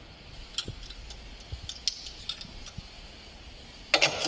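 Small metallic clicks and clinks as a motorcycle fork tube and its seal-fitting tools are handled while new fork seals are fitted, with a denser run of clinks about four seconds in.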